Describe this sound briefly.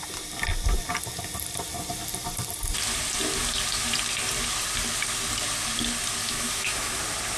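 Sweet potato slices shallow-frying in oil in a nonstick frying pan until golden brown. It starts as scattered pops and crackles.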